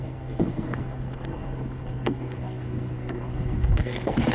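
Small fishing boat with a motor humming steadily, and scattered clicks and knocks of gear on the deck that grow busier and louder about three and a half seconds in.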